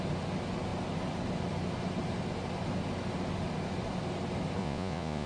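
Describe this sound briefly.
Air conditioner running steadily: an even rush of air with a constant low hum, unchanging throughout.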